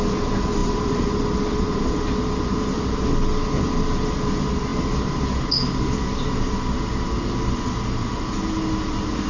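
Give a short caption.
Running sound inside a JR 733-1000 series electric train as it slows for its stop: a steady rumble.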